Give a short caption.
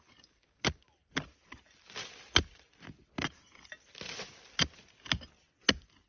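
A small hand hoe chopping and scraping into clay soil to dig out a bamboo shoot: irregular sharp strikes and the crumble of loosened earth.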